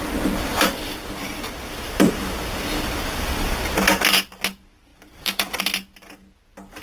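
Sharp metallic clicks and clinks as the steel parts of a South Bend 9A lathe headstock are handled: single clicks about one and two seconds in, a quick cluster around four seconds, and a few more near the end.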